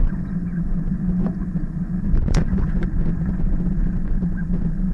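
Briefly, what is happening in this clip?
Ride noise of a moving e-bike picked up by a camera mounted on the bike: a steady low drone over road rumble and wind on the microphone, with a couple of sharp knocks from bumps.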